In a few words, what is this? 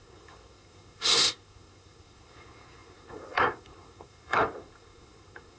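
wire handling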